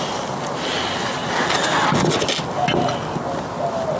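Steel wheel rim knocking and clinking lightly against the wheel studs as a heavy wheel and tire is worked onto the hub, with a few scattered knocks in the second half.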